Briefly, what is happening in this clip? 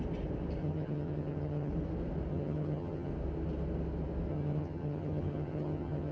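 Steady cabin drone of a Boeing 737-700 at cruise, heard inside the cabin beside the wing: the CFM56-7B turbofan and the rush of airflow, with a few steady low hum tones and no change in level.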